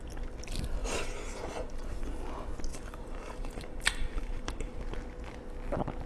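A person chewing a mouthful of soft stewed potato close to a clip-on microphone, with a few sharp wet mouth clicks.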